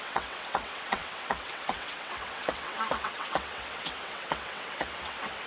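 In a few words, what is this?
chopping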